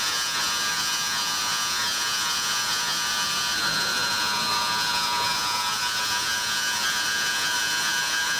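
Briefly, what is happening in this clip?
Spindle of a 5-axis CNC milling machine running at speed while its cutter machines a part: a steady high whine made of several tones at once.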